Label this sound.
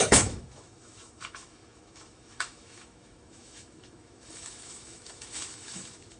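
knock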